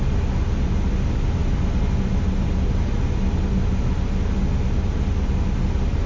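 Diesel engine of a Tadano 180G-5 all-terrain crane running steadily, a low, even hum with no change in speed.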